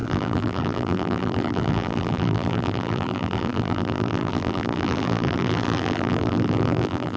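Steady low mechanical rumble, like an engine or machinery running, with no speech. It swells slightly about five seconds in and drops back a little near the end.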